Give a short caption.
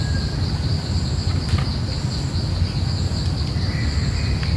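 Forest ambience: insects keep up a steady, fast-pulsing high trill, while birds give scattered short chirps. A low, even rumble of background noise runs underneath.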